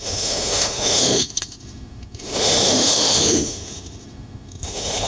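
A garden rake dragged through a pile of wood-chip mulch, three scraping, crunching strokes, the middle one the longest and loudest.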